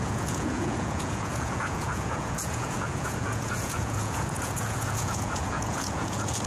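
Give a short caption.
Footsteps of a person and dog walking over pavement and dry leaves: scattered short clicks and rustles over a steady low outdoor hum.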